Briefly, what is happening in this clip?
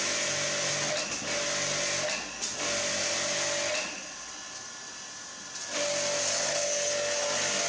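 StarQ W3 1800 W electric pressure washer, its induction motor and pump running with a steady humming whine while the high-pressure jet hisses against a scooter.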